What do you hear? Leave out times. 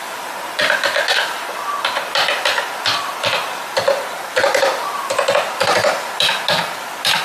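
Typing on a white Mofii Candy wireless keyboard with round retro keycaps.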